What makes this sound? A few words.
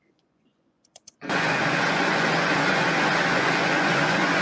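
machinery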